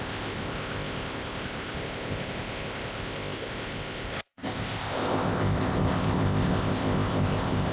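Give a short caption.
Steady rushing of white water from a jungle waterfall and its rocky rapids.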